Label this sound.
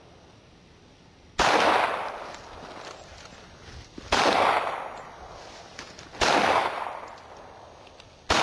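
gunshot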